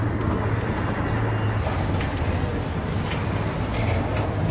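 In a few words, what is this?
gunfire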